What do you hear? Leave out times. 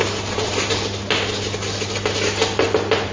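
Chalk on a blackboard as a heading is written: a run of short, irregular taps and light scrapes, over a steady low hum.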